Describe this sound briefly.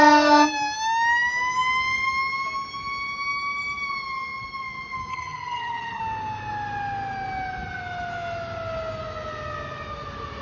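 Fire engine (2021 Pierce Arrow XT) on an emergency response.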